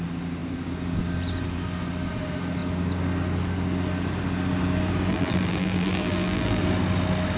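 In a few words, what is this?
tractor engine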